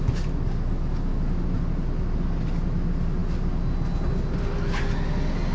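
Motorhome bedroom slide-out extending: its electric motor runs as a steady low rumble, with a faint whine coming in about five seconds in.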